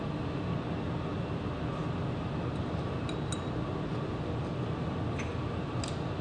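Steady hum of the lab's ventilation, with a few faint clicks of bench equipment being handled, about four of them, spread through the second half.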